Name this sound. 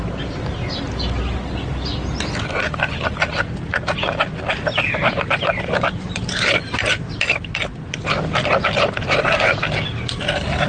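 spoon stirring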